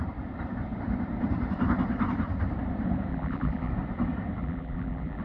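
Distant steam locomotive hauling a train of coaches along the valley line, heard as a steady low rumble.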